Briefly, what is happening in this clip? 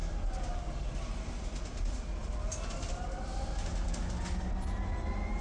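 Cabin noise of an Enviro200 EV electric bus on the move: a steady low road rumble under the electric drive's whine.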